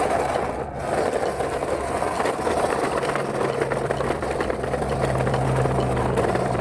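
Plastic toy dump truck pushed by hand over brick paving, its wheels rolling with a steady, dense rattle while the die-cast cars heaped in its tipper bed jostle and clatter.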